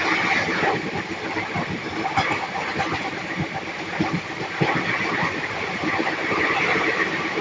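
Passenger train running, heard from inside a coach: a continuous rumble of the wheels on the rails with irregular clacks and knocks, the sharpest about four and a half seconds in.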